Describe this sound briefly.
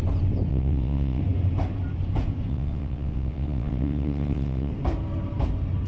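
Diesel locomotive and train running by: a steady, loud low engine drone with scattered sharp clanks and clicks.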